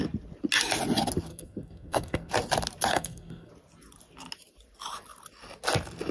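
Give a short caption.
Close-miked chewing and crunching of freezer and humidifier frost: crisp crunches coming in bursts.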